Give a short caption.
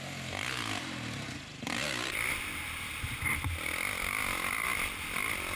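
Off-road motorcycle engine heard from an onboard camera, revving up and dropping back over and over as the bike rides a rough dirt track, with scattered knocks and clatter.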